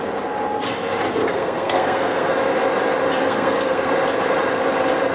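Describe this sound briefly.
Steady humming machinery noise with sharp metal clanks and knocks from tools striking steel.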